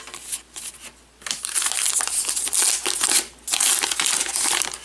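Trading card pack wrapper being torn open and crinkled by hand. A few light clicks come first, then about three and a half seconds of loud crinkling.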